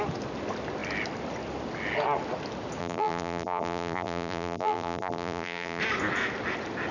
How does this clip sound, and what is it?
Soundscapes > Nature
pink flamingo at Branféré
bird, birdsong, field-recording, nature